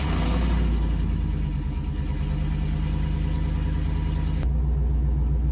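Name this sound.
truck engine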